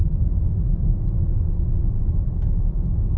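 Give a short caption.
Cabin sound of a DS7 Crossback's 2.0 BlueHDi 180 four-cylinder turbodiesel on the move.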